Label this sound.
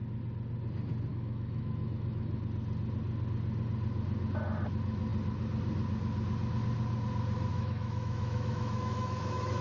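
diesel locomotive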